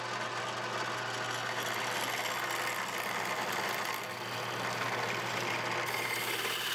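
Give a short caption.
Benchtop drill press starting up and running steadily, its motor humming on a slow belt setting for metal, while a hole saw cuts through thin sheet metal backed by plywood; the cutting noise swells and eases as the saw is fed down.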